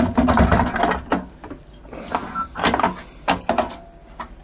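A metal-fronted plug-in card module being worked loose and slid out of the Setaram CS32 controller's card cage. A rapid flurry of clicks and scrapes for the first second or so, then a few separate sharp knocks about three seconds in.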